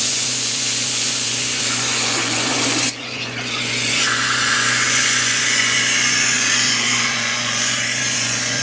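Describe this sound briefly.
Aquatec 220 psi diaphragm pump of a portable carpet-cleaning heater unit running steadily with a hum, while a number 2 jet sprays hot water continuously at about 250 psi with a steady hiss.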